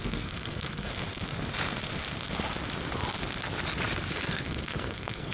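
Wood campfire crackling, with irregular sharp snaps and pops over a low hiss, a few of them louder than the rest.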